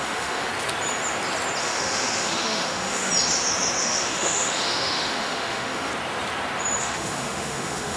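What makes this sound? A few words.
birds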